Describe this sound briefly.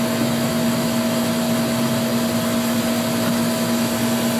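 Steady electrical or machine hum over an even background hiss, unchanging throughout.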